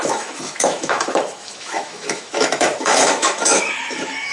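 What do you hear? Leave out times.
Small metal hardware clinking, with plastic knocks, as a nut is fitted by hand onto a deck cleat's stud from inside a personal watercraft hull.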